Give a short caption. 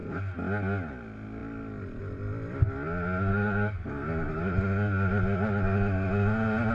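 Two-stroke KTM 150 XC enduro bike's engine.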